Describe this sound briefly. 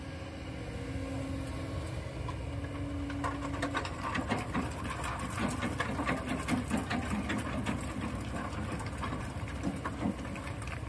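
Kobelco hydraulic excavator's diesel engine running steadily while its bucket dumps sand and rock into a dump truck's bed.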